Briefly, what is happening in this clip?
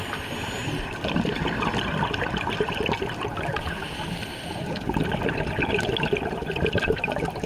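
Muffled underwater sound picked up by a GoPro in its housing: scuba divers' exhaled regulator bubbles gurgling and crackling without a break.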